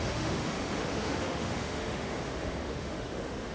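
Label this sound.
surf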